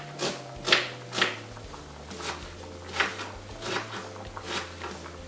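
Kitchen knife chopping an onion on a plastic cutting board: sharp knocks of the blade striking the board, about two a second at first, then slower and more spaced out.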